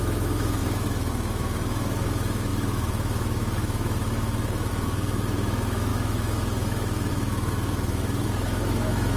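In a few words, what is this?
ATV engine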